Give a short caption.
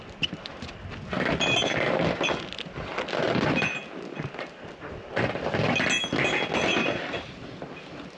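Footsteps and shifting weight on corrugated steel roofing panels: metallic clinks and thunks with a short ring, coming in three clusters.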